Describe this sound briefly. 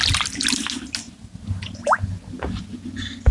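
Fish feeding on a floating piece of bread at the water's surface, making irregular wet smacking and slurping sounds.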